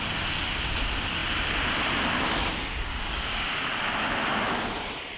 Sound effects > Vehicles
Car00060768CarMultiplePassing
Sound recording of cars driving on a road, with quick succession of multiple cars being heard one after the other. The recording was made on a rainy, winter day. The segment of the road the recording was made at was in an urban environment without crosswalks or streetlights. Recorded at Tampere, Hervanta. The recording was done using the Rode VideoMic.
drive, vehicle, automobile, rainy, car, field-recording